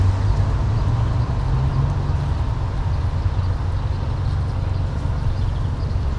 all the mornings of the ... - apr 5 2013 fri